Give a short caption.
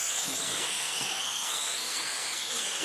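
Several electric radio-controlled model cars racing, their motors whining at high pitches that rise and fall as the cars speed up and slow down around the track.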